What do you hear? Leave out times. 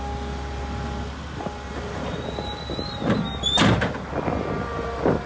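A TCM SSL 610 skid-steer loader running on its Isuzu diesel engine, with a steady low engine hum. Over it the hydraulics whine on a steady pitch, stopping and starting several times as the loader arms and bucket are worked, with a few sharp clunks.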